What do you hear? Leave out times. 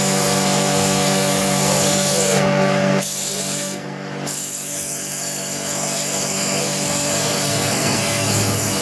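Compressed-air paint spray gun with a cup hissing steadily as it sprays paint onto metal lamp parts.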